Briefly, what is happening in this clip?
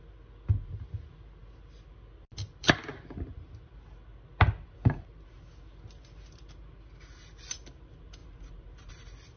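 A kitchen knife cutting raw butternut squash on a wooden cutting board.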